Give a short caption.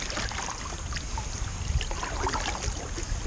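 Kayak paddle strokes in the water: scattered small splashes and drips from the blades, over a low steady rumble.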